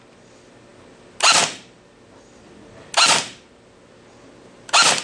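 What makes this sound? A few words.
airsoft gun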